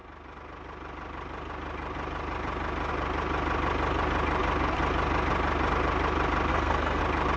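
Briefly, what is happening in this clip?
Engine-like running of a miniature DIY tractor.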